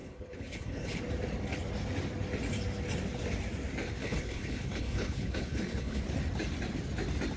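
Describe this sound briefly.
Freight train of tank cars and open gondola wagons rolling past, wheels clattering over the rail joints in a steady rhythm.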